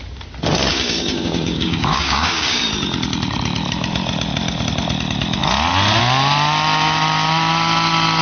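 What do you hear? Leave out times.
Stihl FS85 two-stroke trimmer engine driving a hedge trimmer attachment.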